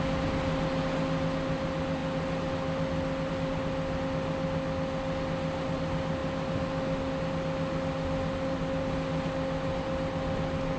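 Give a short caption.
Caterpillar 140M3 motor grader running steadily while blading a gravel road: an even diesel drone with a steady higher whine, over the rushing noise of the moldboard scraping gravel.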